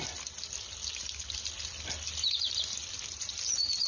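Water showering steadily from a watering can's rose head onto a rose bloom and its leaves, a continuous splashing spatter. A small bird chirps a few times about two seconds in.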